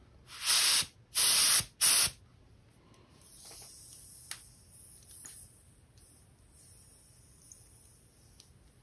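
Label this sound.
airbrush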